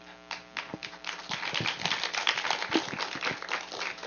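A small audience applauding, starting about half a second in and growing fuller.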